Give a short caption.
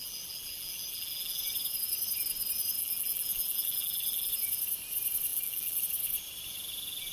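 A night chorus of crickets chirping: several pulsed trills at fixed high pitches repeat over and over.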